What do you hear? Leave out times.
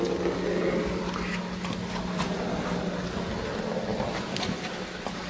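Vinyl wrap film being handled and cut with a hand-pulled knifeless tape filament.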